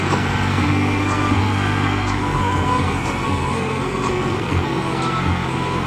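New Holland 5510 tractor's diesel engine running steadily under way, with faint knocks now and then.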